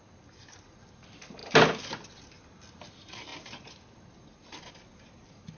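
A single sharp plastic clack about one and a half seconds in as an ignition coil is pushed down into place on the cylinder head, followed by a few faint handling clicks.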